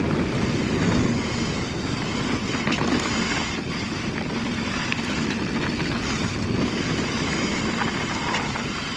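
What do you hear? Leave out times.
Mountain bike rolling fast down a dirt trail: a steady rush of tyres on dirt and wind on the microphone, with short clatters and knocks from the bike over bumps.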